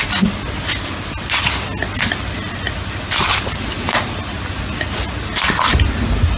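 A dachshund puppy sniffing and licking at an ice lolly held out to it. About seven short, soft, wet smacks and rustles come at irregular intervals, with quiet room tone in between.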